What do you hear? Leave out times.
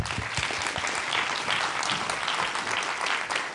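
Conference audience applauding.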